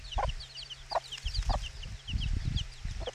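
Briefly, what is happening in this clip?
Brahma mother hen clucking in short, repeated notes to her brood, with her week-old chicks peeping in quick, high chirps around her.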